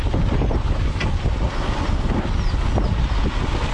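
Wind buffeting the microphone of a camera carried on a moving motorcycle: a loud, uneven low rumble, with the ride's road and vehicle noise mixed in underneath.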